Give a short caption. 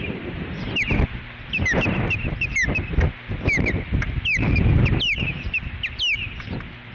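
Ospreys giving their alert call over and over.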